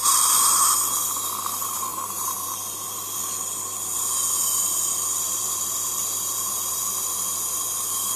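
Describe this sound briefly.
Dental suction hissing steadily as it draws air and fluid from the mouth, over a low steady hum.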